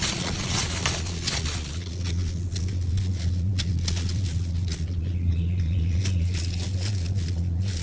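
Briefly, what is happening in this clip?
Nine-banded armadillo rooting through dry leaf litter: irregular rustling and crackling.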